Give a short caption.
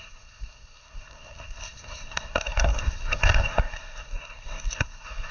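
Irregular footsteps crunching and scuffing on dry, burnt ground littered with charred twigs, mixed with knocks from the camera being carried, over a faint steady high hiss.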